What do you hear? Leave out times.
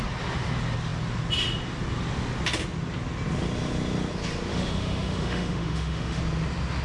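Steady rumble of street traffic, with a few short clinks and clatters of plates and serving spoons at the counter.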